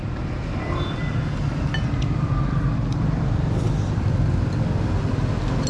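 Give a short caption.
Road traffic: a motor vehicle's engine running close by, a steady low hum that grows slightly louder, with a few light clinks of spoons and chopsticks against bowls.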